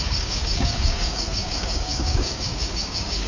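A steady chorus of insects: a high buzzing that pulses evenly several times a second.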